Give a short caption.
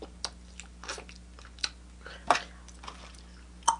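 Close-up chewing and biting of chicken, with scattered wet mouth smacks and clicks.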